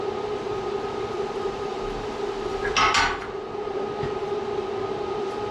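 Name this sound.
angle grinder, welder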